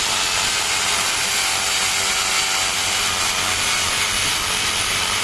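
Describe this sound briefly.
Two iBell electric drills, a 650 W hammer impact drill and a 400 W drill, running together and boring 6 mm masonry bits into concrete stone: a steady motor whine over the grinding of the bits in the stone.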